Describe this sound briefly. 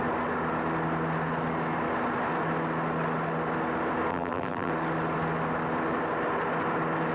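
IAE V2500 turbofan engines of an Airbus A320 at climb thrust, heard inside the cabin.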